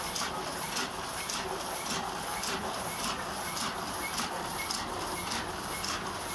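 A 1981 Heidelberg GTO 46 sheet-fed offset printing press running and printing, a steady mechanical clatter with a regular hissing beat repeating about three times a second.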